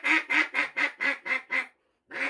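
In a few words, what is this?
duck call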